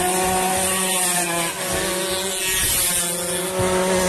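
Engines of racing pasolas (small motor scooters) revving up and down at several overlapping pitches, one passing close and louder about three seconds in.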